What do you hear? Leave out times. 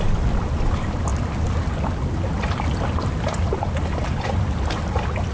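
Choppy water lapping and splashing at the edge of a concrete ramp, in many small irregular splashes, over a steady low rumble of wind on the microphone.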